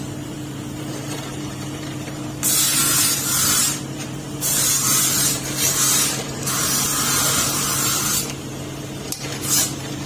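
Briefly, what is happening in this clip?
A motor-driven abrasive wheel runs with a steady hum while a wooden knife handle is pressed against it in repeated passes, each pass a burst of hissing grinding.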